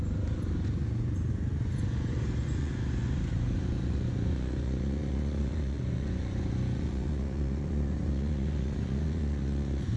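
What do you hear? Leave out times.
ATV engine running steadily as the quad rides along a dirt trail.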